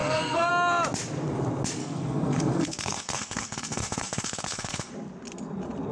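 A man shouts. Then two single rifle shots come about a second apart, followed by a rapid, irregular volley of gunfire lasting about two seconds, from several rifles or an automatic weapon.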